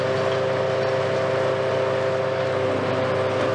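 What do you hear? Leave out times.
Hitachi Kiesel KMC520 high-reach demolition excavator working: a steady engine drone with a hydraulic whine of a few held tones that waver slightly, over scattered crunching and clatter of broken concrete.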